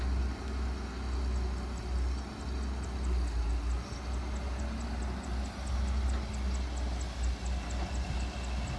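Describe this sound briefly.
Caterpillar 320C hydraulic excavator's diesel engine running under load as it digs, a steady low rumble that rises and falls with the work.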